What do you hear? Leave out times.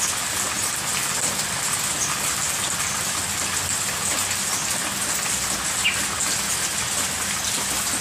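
Steady rain falling, an even hiss throughout.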